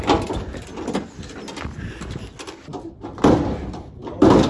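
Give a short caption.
A flat-tyred drag car being dragged up onto a steel car trailer: irregular scraping, creaking and clanking.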